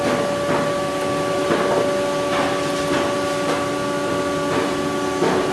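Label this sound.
drone and knocks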